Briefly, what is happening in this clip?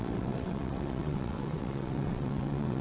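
MAN NG 363 Lion's City GL articulated city bus under way, heard from inside the passenger compartment.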